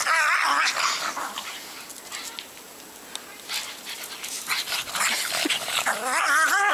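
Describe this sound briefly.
Pugs play-fighting, vocalizing in three wavering, growly bouts.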